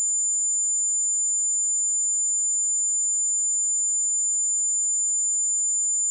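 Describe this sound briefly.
A steady, high-pitched pure sine-wave test tone at 7096 Hz, one unchanging pitch held without a break.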